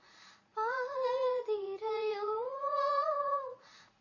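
A woman singing unaccompanied. She takes a quick breath, then about a second in sings a slow phrase of long held notes that dip and then rise.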